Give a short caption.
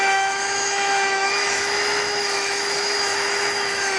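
Handheld rotary tool with a small sanding drum starting up and running at a steady high whine while sanding wood out of a bass guitar's neck pocket to enlarge it.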